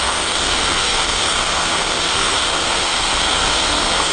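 Steady rushing hiss of skiing downhill: wind over the camera's microphone and skis sliding on packed snow, with low wind buffeting in the first second.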